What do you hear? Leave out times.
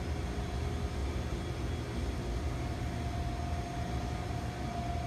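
Steady drone of commercial kitchen machinery: a constant low rumble with a thin, unchanging hum above it.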